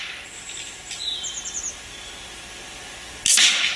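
FX Impact PCP air rifle firing .177 pellets: one sharp shot about three and a half seconds in, with the fading tail of the previous shot at the start. A bird chirps faintly in between.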